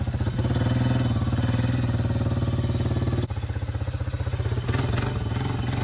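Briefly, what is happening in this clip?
ATV (four-wheeler) engine running close up while riding through a muddy, water-filled trail, its note rising and falling with the throttle, with splashing of mud and water at times.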